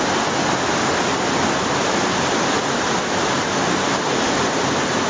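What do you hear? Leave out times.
Waterfall and stream water rushing over rocks: a loud, steady rush with no breaks.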